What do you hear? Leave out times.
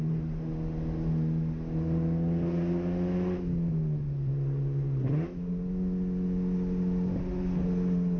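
2006 Honda Civic Si's 2.0-litre i-VTEC four-cylinder, fitted with a cold air intake, header and Skunk2 Megapower RR exhaust, running under load while driving, heard from inside the cabin. The engine note holds mostly steady with small rises and falls.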